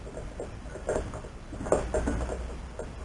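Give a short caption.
Scattered small clicks and light knocks of parts and tools being handled at a workbench.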